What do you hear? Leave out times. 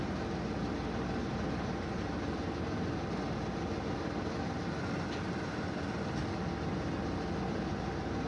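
The drive motor of a 1922 Eli Ferris wheel running steadily with a mechanical rattle.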